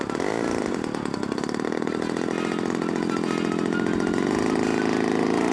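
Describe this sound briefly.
Model aircraft petrol engine, a 50cc Desert Aircraft two-stroke driving a four-blade propeller, running on the ground at lower throttle.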